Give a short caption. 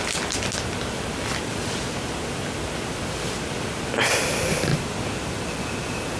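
Seville Classics 17-inch tower fan's squirrel-cage blower running very quiet, a faint steady whoosh of air.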